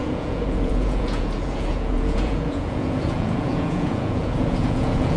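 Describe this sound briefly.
Mercedes-Benz O530 Citaro city bus's diesel engine running, heard from inside the passenger compartment.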